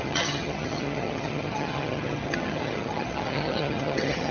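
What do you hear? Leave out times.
Metal serving spoons clinking and scraping against steel buffet pans and a plate, with scattered sharp clinks over a steady murmur of background chatter.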